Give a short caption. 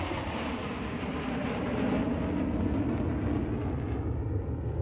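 F-16 Fighting Falcon fighter jets in a four-ship formation passing overhead.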